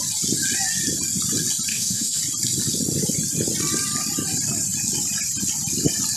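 Splash pad water jets spraying and splattering into shallow standing water, a steady rushing wash, with one short sharp tap near the end.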